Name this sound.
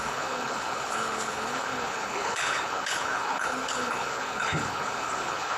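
cutlery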